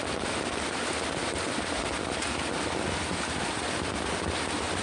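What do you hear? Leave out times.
Steady rain falling, dense with close raindrop ticks, over the rush of a river in flood.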